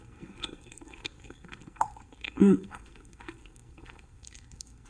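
Close-miked chewing and wet mouth sounds of someone eating tender jerk turkey wing meat, with scattered small clicks and one short hum from the eater about two and a half seconds in.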